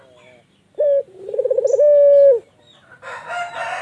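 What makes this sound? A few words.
dove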